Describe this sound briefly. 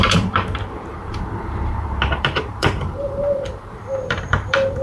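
Small screwdriver turning and seating the screws that hold a water block to a graphics card: scattered light clicks and taps.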